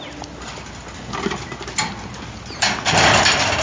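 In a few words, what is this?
cattle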